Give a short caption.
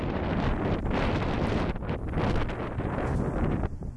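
Strong gusting wind buffeting the microphone.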